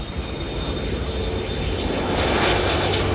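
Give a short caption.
Airbus A330-200 jet airliner landing past close by, its engines giving a steady whine with high tones that drift slowly down in pitch.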